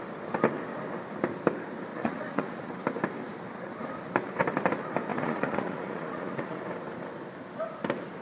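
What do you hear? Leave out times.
Fireworks going off over a city: a steady crackle of many scattered pops and bangs.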